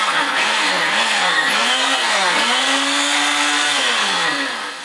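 Countertop blender motor running on frozen strawberry and banana, its pitch dipping again and again as the frozen fruit drags on the blades, then holding steadier before slowing to a stop near the end. The load is a mix too frozen to blend freely.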